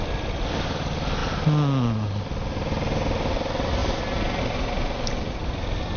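Kawasaki Ninja 650 motorcycle running while riding, a steady engine and road rumble. About one and a half seconds in, a short falling tone.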